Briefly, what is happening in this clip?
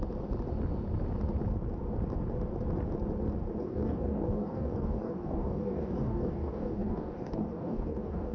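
Wind buffeting the microphone of a cyclist's action camera at race speed, with the steady rumble of road-bike tyres on pavement.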